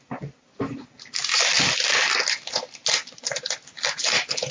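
A pack of 2016-17 Fleer Showcase hockey cards being torn open and its wrapper crinkled: a long rustling tear, then a run of short crackles.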